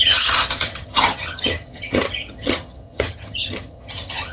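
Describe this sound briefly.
Fried kerupuk crackers being bitten and chewed: irregular crisp crunches and crackles, some sharper snaps among them.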